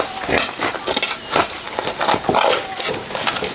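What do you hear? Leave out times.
Shovel and hoe blades chopping and scraping into dirt.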